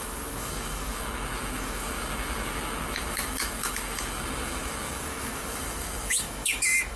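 Senegal parrot talking in its small, soft voice, mimicking "peek-a-boo" as three quick high syllables about two-thirds of the way in. A few faint clicks come a little before the middle.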